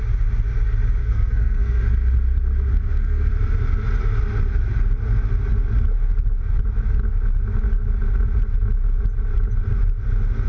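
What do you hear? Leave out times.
A lowered Mk3 VW Golf driving on the road, heard from a camera mounted low on its flank. Heavy wind buffeting on the microphone, which the owner puts down to the roof racks, mixes with engine and tyre noise.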